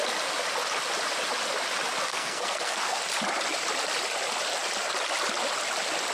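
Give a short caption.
Shallow rocky stream flowing with a steady rush of water, broken a few times by short splashes and knocks as hands work in the water.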